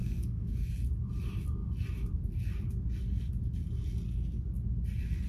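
Double-edge safety razor scraping through lathered neck stubble in short, quick strokes, about three a second. The strokes are faint and scratchy, with brief pauses.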